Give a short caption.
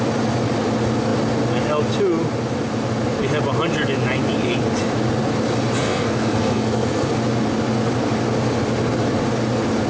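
Refrigeration condensing-unit fans running with a loud, steady mechanical drone and a low electrical hum, with faint voices in the background.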